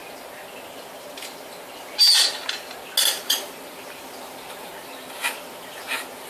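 Metal tweezers picked up and handled on a cloth-covered table: a loud clatter about two seconds in, then three quick clicks of the metal, and two faint taps later.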